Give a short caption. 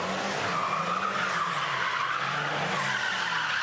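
Two Chevrolet Chevette drift cars sliding in circles, their tyres squealing continuously while the engines rev up and down again and again.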